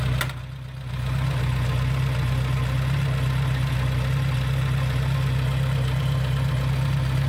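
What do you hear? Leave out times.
1955 Ariel Square Four MkII 1000cc four-cylinder engine idling steadily, warm after a ride.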